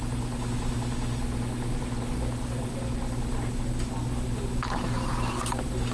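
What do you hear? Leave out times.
Steady low mechanical hum with a few sharp clicks.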